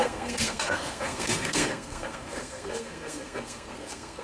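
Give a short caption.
A dog whining and whimpering, excited.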